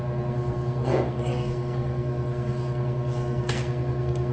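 Steady electrical hum, with faint handling sounds of a metal airsoft pistol being taken apart over it: a short scrape about a second in and a sharp click near the end as the barrel assembly is pulled off the frame.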